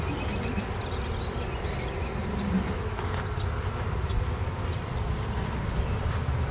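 Swarm of honeybees buzzing as a steady hum around an opened hive while a brood frame is lifted out.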